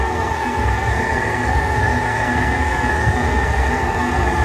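Portable 12 V tyre-inflator compressor running steadily, with a constant whine over a low, pulsing rumble.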